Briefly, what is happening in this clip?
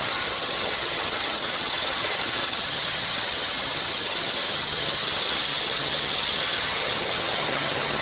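Eurocopter EC135 rescue helicopter on the ground with its twin turbine engines and four-blade main rotor running.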